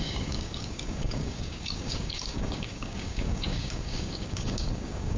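A person eating fried catfish: quiet chewing and mouth sounds with scattered small clicks as the fish is picked apart.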